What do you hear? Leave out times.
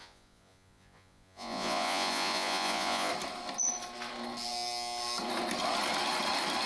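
Sewing machine stitching a seam through heavy fabric.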